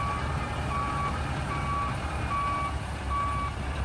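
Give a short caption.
Olympus FS270 wheel loader's diesel engine working, its pitch rising and falling as the loader lifts and dumps its bucket.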